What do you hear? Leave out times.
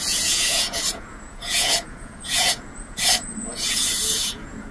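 Fine, high-grit sandpaper rubbed by hand along a stained wooden chair part, about seven short, uneven strokes, taking off excess wax filler from the holes and cracks.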